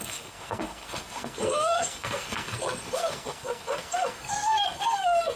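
Six-week-old Bernese mountain dog puppies whimpering and whining in a string of short high calls, some rising and falling, starting about one and a half seconds in.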